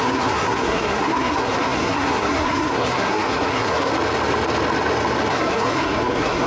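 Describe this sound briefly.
Mini excavator's hydraulic power-pack engine running steadily at constant speed while the hydraulics move the machine.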